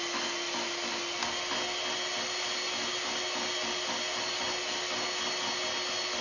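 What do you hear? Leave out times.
Electric hand mixer running steadily, its beater whipping instant coffee, sugar and hot water in a glass mug into foam.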